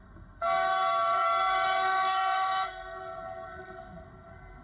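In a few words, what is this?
train horn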